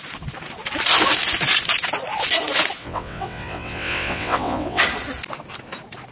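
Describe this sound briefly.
Hens clucking quietly while mixed feed is scattered for them, with scattered rustles and knocks.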